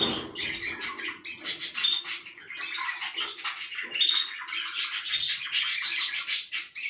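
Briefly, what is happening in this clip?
Caged canaries chirping and calling, many short high calls overlapping almost without pause.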